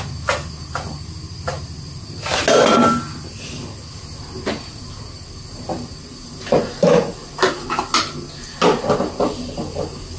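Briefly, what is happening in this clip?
Metal tongs clinking against a wire grill rack and rustling foil-wrapped food as the packets are turned over a gas burner.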